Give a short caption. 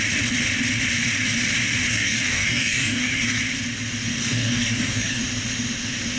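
Car driving along a narrow tarmac road, heard from outside on the bonnet: a steady low engine and road drone under a loud hiss.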